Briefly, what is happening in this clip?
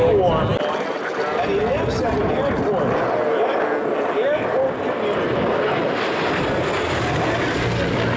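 The F8F Bearcat's 18-cylinder radial engine (Pratt & Whitney R-2800) running at power in a low flyby. The sound is full and loud.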